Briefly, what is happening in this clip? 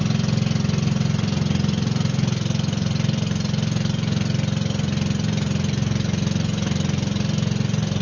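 Engine of a motorized outrigger boat (bangka) running at a steady speed, a low unbroken drone with no change in pitch.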